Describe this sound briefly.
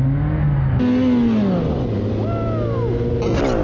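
Motorcycle engines heard from the riders' bikes in three separate clips, the engine pitch rising and falling with throttle and gear changes, with a steady rush of wind noise.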